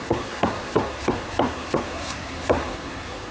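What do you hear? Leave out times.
Knife chopping food on a cutting board.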